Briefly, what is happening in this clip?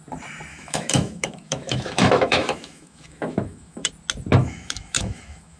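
Metal driveshaft parts and tools being handled: irregular clinks and clicks, with a few heavier clanks.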